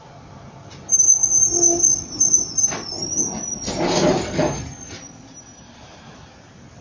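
Tram wheels squealing against the rails as a tram passes: a loud, high-pitched squeal that starts suddenly about a second in, wavers between a couple of close pitches and fades out near six seconds. A louder rush of rumbling passing noise comes as the tram goes by close about four seconds in.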